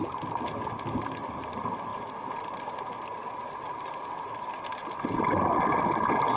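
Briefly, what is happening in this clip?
Scuba diver's breathing heard underwater.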